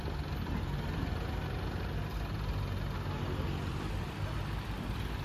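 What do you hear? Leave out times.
John Deere 5105 tractor's three-cylinder diesel engine running steadily with an even low throb, the tractor stuck in mud under a loaded trolley.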